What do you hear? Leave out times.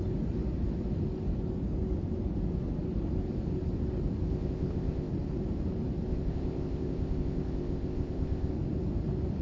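Steady cabin noise of an Airbus A320-family airliner on approach: a low engine and airflow rumble heard from inside the cabin, with a steady hum running through it.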